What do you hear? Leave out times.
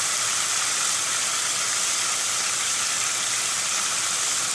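Floured squid pieces deep-frying in hot oil in a pan: a steady, dense sizzle of bubbling oil.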